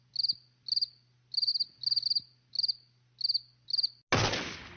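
Cricket chirping, about two chirps a second, each chirp a quick trill of a few pulses, over a faint steady low hum. Near the end a loud sudden burst of noise cuts in and fades.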